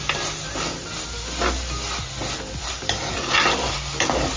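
A metal spoon stirs and scrapes chopped onion, tomato and green chilli frying in oil in a dark clay pot, with a steady sizzle and several sharp clicks of the spoon against the pot. This is the onion-tomato base being sautéed for a fish curry.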